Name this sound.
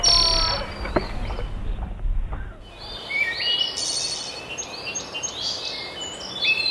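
songbird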